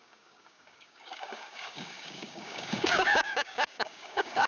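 Water splashing and sloshing as a Labrador clambers into a canoe and the canoe capsizes, building from about a second in to a loud splash about two and a half seconds in. A person's voice cries out with the splash and then comes in quick repeated bursts, like laughter.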